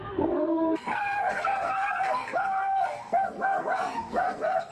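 A small dog barking over and over, about three barks a second, after a few lower-pitched calls in the first second.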